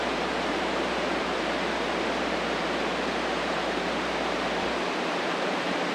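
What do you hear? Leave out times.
Buttermilk Falls' cascade rushing in full flow: a steady hiss of falling water.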